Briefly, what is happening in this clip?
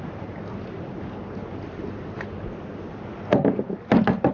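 Wind and water noise on open sea.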